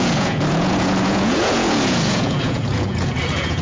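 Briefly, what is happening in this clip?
A Chevrolet Malibu's engine revving amid crowd chatter.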